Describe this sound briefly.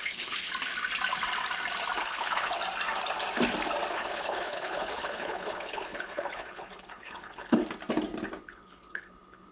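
Pickle syrup poured from a large glass jar through a plastic colander into a stainless steel stockpot.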